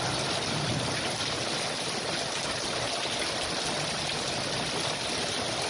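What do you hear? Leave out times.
Steady rain falling on tree leaves and a gravel yard.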